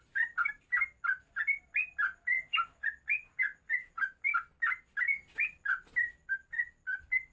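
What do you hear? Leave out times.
Yellow-vented bulbul (trucuk) singing fast runs of short whistled notes in the ropelan style, in three bursts.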